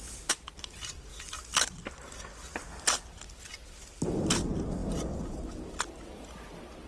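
Scattered sharp cracks and pops over a low rumble. About four seconds in, a deep rumble swells up suddenly, then slowly fades.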